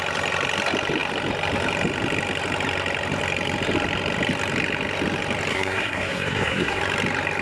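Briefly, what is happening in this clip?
1941 Caterpillar D2 crawler's four-cylinder diesel engine running steadily under load as it pulls a two-bottom moldboard plow.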